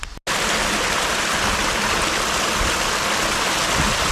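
Water running steadily over and between rocks, an even rushing sound that starts abruptly just under half a second in.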